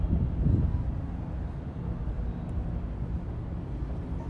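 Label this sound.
wind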